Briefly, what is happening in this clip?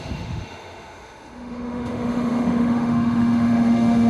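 Semi-trucks passing at speed, with a heavy rumble of engines and tyres and blasts of truck air horns.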